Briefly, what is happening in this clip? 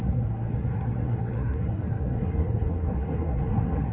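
A large vehicle's engine running steadily, a low rumble heard from on board, with a faint whine that drifts slowly in pitch.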